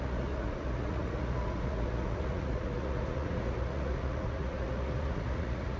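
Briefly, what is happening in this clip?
Steady cabin noise of a Boeing 787-10 on descent, heard at a window seat beside the wing: the hum of its Rolls-Royce Trent 1000 engines under the rush of airflow, with faint thin whines that come and go.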